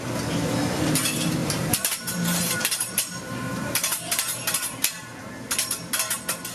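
Teppanyaki chef's steel spatula and knife clinking and tapping against each other and the steel griddle, in quick clusters of sharp metallic clicks.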